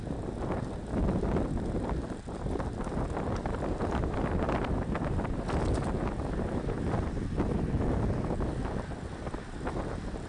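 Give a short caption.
Loud wind buffeting the microphone of a handlebar-mounted camera on a road bike riding at speed, with road noise from the tyres; it wavers in strength and eases briefly a few times.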